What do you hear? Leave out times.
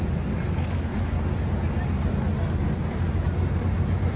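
Steady low drone of a Volvo multi-axle coach at cruising speed, engine and road noise heard inside the cab.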